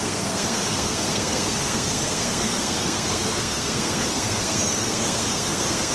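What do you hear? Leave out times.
Water running and splashing steadily into a pond: an even, constant rushing hiss.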